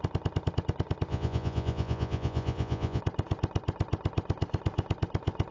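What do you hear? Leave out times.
Cast iron series Briggs & Stratton single-cylinder engine on a Simplicity VC walk-behind tractor running steadily, with a rapid, even train of sharp exhaust reports. It is firing a little hard, which the owner puts down to low compression and points timing that may be off a hair.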